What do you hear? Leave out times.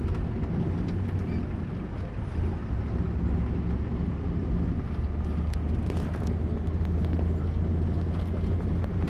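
Bus engine and road noise rumbling steadily inside the cabin, with four short loud blasts of the bus horn.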